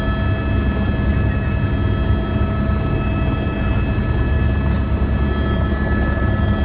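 Helicopter running at take-off power, heard from inside the cabin: a steady heavy rotor and engine rumble with several steady high turbine whine tones over it.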